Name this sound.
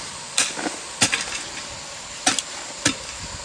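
strikes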